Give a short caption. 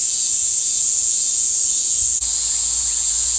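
Steady high-pitched insect chorus.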